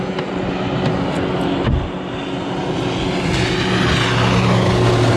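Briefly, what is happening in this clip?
Outboard motor of a passing bass boat running at speed.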